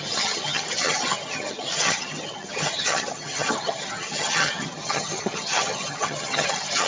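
Shallow muddy water splashing and sloshing as a bamboo polo basket trap is plunged into it and legs wade through, in irregular splashes about once a second.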